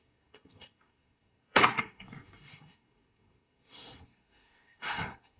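Sparse kitchen handling sounds at a blender jug: a sharp knock about one and a half seconds in and another clatter about four and a half seconds in, with faint clicks between. A short rising-and-falling voice sound comes just before the end.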